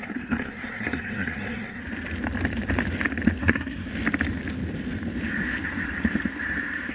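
Mountain bike rolling over a rough dirt and gravel track: a steady rumble of tyres, with light rattles and clicks from the bike and wind on the microphone. A high, thin pulsing buzz sounds at the start and again near the end.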